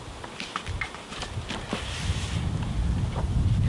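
Hands lifting and re-laying a self-adhesive vinyl sail number on sail cloth: a couple of sharp clicks and small crinkles of the cloth, with a soft peeling rustle around the middle, over a low rumble.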